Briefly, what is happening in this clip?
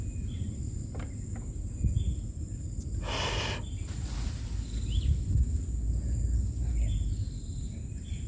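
Steady high insect drone with scattered short bird chirps over a low rumble.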